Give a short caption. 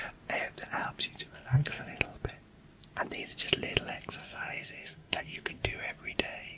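A man whispering close to the microphones.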